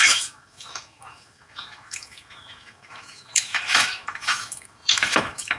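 Eating rice by hand from steel plates: wet squishing of fingers kneading rice with curry, with chewing, in short spells near the start and again about three and a half and four and a half seconds in.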